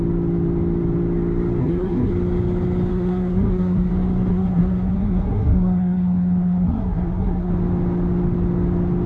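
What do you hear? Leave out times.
Turbocharged Toyota 2JZ straight-six engine in a Mazda RX-8, heard from inside the cabin with road and tyre noise.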